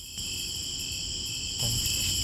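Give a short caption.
Night insects, crickets, calling steadily in a chorus of several continuous high-pitched tones.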